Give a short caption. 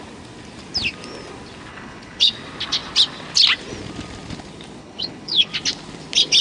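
A flock of Eurasian tree sparrows chirping: short, sharp, high chirps come irregularly, sometimes in quick clusters.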